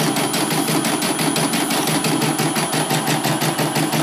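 Portable computerized embroidery machine stitching a design, its needle going up and down in a rapid, even rhythm of mechanical clacks.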